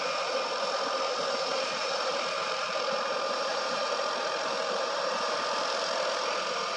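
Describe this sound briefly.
De Havilland Canada DHC-3 Turbo Otter floatplane's turboprop engine running at low power as it taxis on the water: a steady whine over a broad rushing sound.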